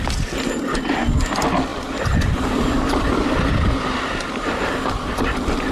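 Mountain bike riding a dirt singletrack: tyres rolling on dirt with the bike rattling and clicking irregularly over bumps, and low rumbling surges now and then.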